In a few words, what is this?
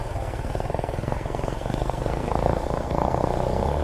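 motorcycle engine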